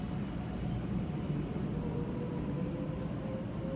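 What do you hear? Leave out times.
500 Series Shinkansen pulling away from a standstill: the Toshiba GTO VVVF inverter drive whines, rising steadily in pitch, over the rumble of the train on the rails.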